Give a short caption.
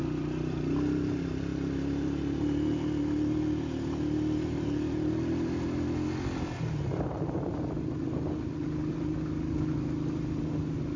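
Motorcycle engine running steadily under way, heard from on board the moving bike.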